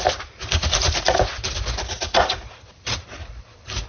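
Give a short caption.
Broad cleaver-style knife cutting a pineapple on a wooden cutting board.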